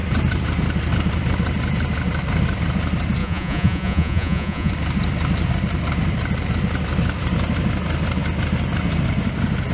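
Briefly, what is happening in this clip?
The V8 engine of a custom 1930 Ford Model A hot rod idling steadily.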